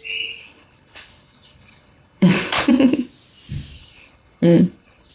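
Steady, high-pitched chirring of insects, with two short voice sounds breaking in about two and a half and four and a half seconds in.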